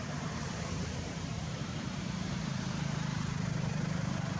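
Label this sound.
vehicle engine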